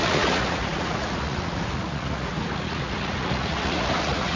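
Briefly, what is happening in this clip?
Small lake waves lapping and splashing irregularly on a stony shore, with wind buffeting the microphone.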